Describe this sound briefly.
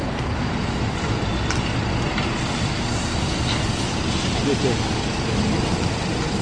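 Steady low rumble of road traffic.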